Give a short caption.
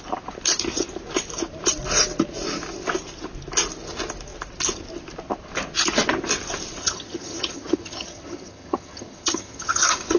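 Close chewing of a mouthful of food eaten by hand, heard as many short, irregular clicks.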